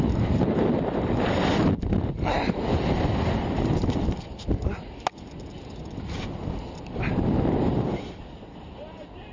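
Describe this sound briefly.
Wind buffeting the camera's microphone during a rope jump's freefall and swing.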